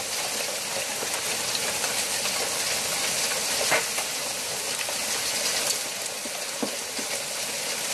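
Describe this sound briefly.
Heavy hailstorm: hail and rain pelting down in a steady, dense hiss, with frequent sharp clicks of individual hailstones striking.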